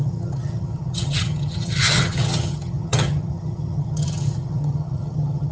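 Handling noise: a few short scrapes and rustles as hands move the laptop, over a steady low hum.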